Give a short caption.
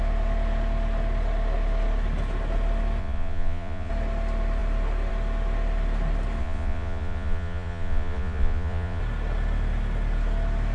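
Kioti RX7320 tractor's diesel engine running steadily while the tractor reverses and hitches up.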